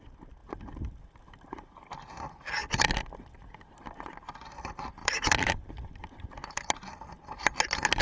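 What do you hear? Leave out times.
Underwater sound picked up by an action camera lying on the seabed.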